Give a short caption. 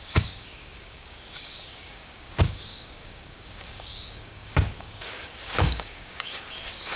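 A pointed wooden fence post rammed by hand into a hole in the soil, each drop landing as a sharp thud.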